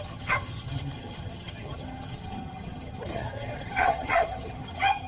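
A dog barking in short, sharp barks: two near the start, then three more about three and a half to four and a half seconds in.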